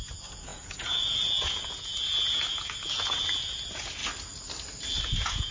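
Footsteps and scuffs on a debris-strewn concrete floor, with a cluster of heavier thumps near the end. Under them, a high, steady shrill tone comes and goes, sounding for a couple of seconds at a time.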